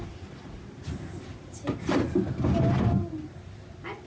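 A few knocks and thumps of household objects being handled and set down: one sharp knock about two seconds in, then a louder cluster of thumps just before the three-second mark.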